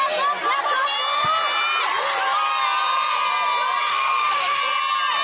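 A large crowd of spectators shouting and cheering at a football penalty kick. From about one and a half seconds in it swells into long held yells from many voices.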